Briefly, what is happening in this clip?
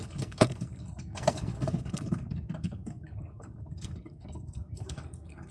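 Sea water sloshing against a small boat, with scattered drips and small splashes as a wet handline is hauled in hand over hand.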